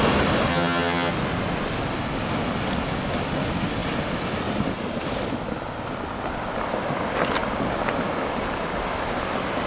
Sao Vicente, rocky beach - towards the ocean
slowly approaching the ocean. beach is filled with rather big rocks. while the waves retract, rocks bounce off each other making a tense, meaty, crunchy sound similar to cracking ice. at the end i went up to close and got washed off my feet by an unexpectedly big wave